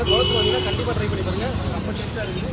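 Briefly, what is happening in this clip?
Men talking over a steady rumble of road traffic.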